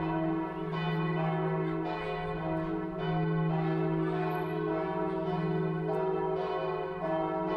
dortmund, schwarze brüder street, church bells
church bells of the probstei church in the evening followed by sounds of children playing on the nearby city playground
soundmap nrw - social ambiences and topographic field recordings